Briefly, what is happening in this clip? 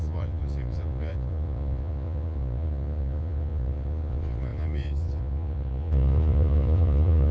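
Steady low drone of a UAZ Patriot cruising on a paved highway, heard from inside the cab: engine and road hum with a constant pitch.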